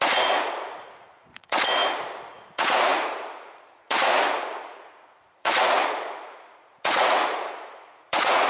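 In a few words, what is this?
pistol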